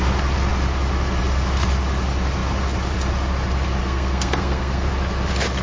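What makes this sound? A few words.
boat engine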